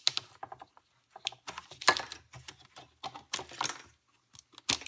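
Irregular plastic clicks and rattles from a wiring harness's corrugated plastic loom and clips being handled and seated in the slots of a plastic radiator fan shroud.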